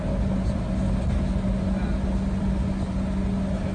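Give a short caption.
Cabin noise inside a Boeing 737-800 rolling along the ground, its CFM56-7B engines running near idle.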